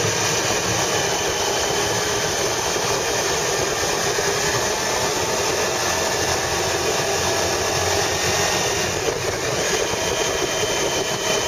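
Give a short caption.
Car engine running and tyre and road noise, heard from inside the moving car's cabin, steady with the engine pitch drifting slightly up and down.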